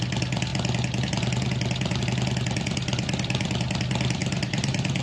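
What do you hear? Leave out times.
2007 Harley-Davidson CVO Screaming Eagle Road King's Twin Cam 110 V-twin idling steadily through Rinehart aftermarket exhaust.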